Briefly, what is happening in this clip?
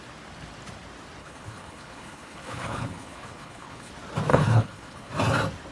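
Scattered short knocks and scrapes, about a dozen over the stretch.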